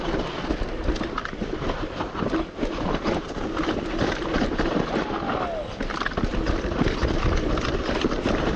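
Mountain bike rattling and clattering down a steep, rough, muddy descent: a continuous jumble of knocks from the chain, suspension and tyres hitting roots and rocks.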